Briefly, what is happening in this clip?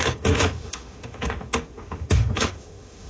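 Combination dial lock on a bedside locker being set: clusters of rapid plastic clicks as the number wheels are rolled, with a few heavier knocks from the lock knob or locker door.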